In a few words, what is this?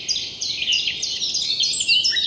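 songbird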